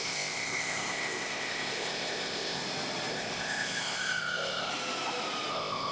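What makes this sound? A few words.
jet engine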